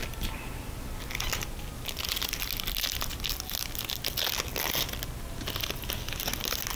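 Foil wrapper of a Topps baseball card pack crinkling and tearing as it is opened, in faint, rapid crackles that start about a second in.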